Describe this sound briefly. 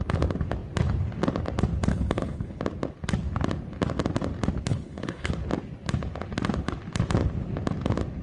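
Fireworks display.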